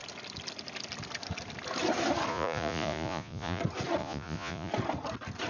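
A ladle stirring curd into a thick masala in a large metal pot: wet squelching with ladle scrapes, louder from about one and a half seconds in.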